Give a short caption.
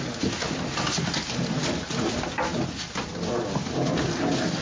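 Five-week-old bandog puppies playing in a pile, with puppy sounds and scuffling.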